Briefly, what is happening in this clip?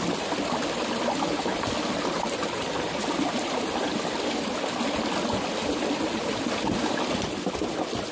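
Shallow rocky stream running steadily over stones.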